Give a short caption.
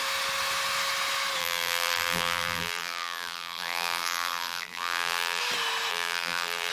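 Handheld power drill driving a carbide tile-and-glass bit into 1/8-inch steel tubing, with a steady motor whine and grinding from the bit cutting metal.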